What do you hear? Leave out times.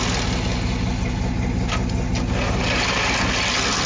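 An engine idling steadily, with a few sharp clicks and bursts of rustling over it.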